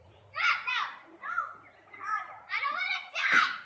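Several children's high-pitched voices calling out and shouting in short bursts, the loudest about three and a half seconds in.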